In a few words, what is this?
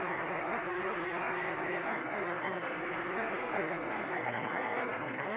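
RC plane motor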